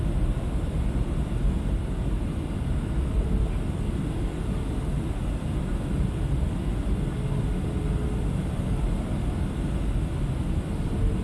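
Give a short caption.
Steady cabin noise inside a Boeing 737-700 airliner in flight: the constant roar of its CFM56 jet engines and the airflow around the fuselage, with a faint hum that comes and goes.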